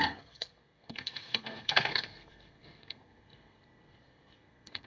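Frying pan and spatula clattering on a gas hob: one sharp knock at the start, then a run of lighter knocks and clicks about a second in.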